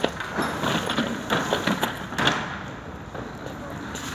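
Small metal screws and office-chair fittings being handled, giving a run of short clicks and rattles over the first two and a half seconds, then quieter.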